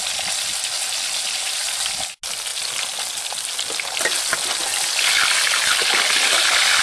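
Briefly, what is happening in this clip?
A metal spatula clinks against a steel wok of hot oil.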